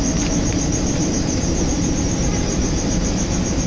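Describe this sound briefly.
Crickets chirping faintly: a continuous high-pitched trill made of rapid, even pulses, over a low rumble.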